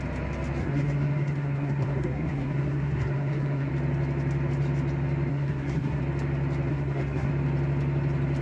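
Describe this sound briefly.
John Deere tractor engine running steadily under load, heard from inside the cab as a constant low drone.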